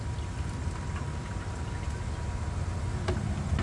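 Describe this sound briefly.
Water poured from a plastic gallon jug into a hydroponic reservoir tote, splashing onto the nutrient solution as the reservoir is topped up with fresh water.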